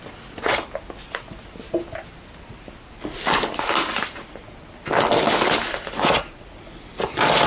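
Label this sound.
casting sand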